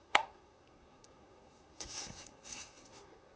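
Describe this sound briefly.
Scattered light metallic clicks and taps as a starter solenoid, with its plunger and return spring, is fitted by hand onto a starter motor housing.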